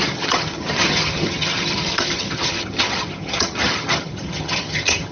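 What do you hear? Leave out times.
Orthodontic pliers snapping brace brackets off the teeth.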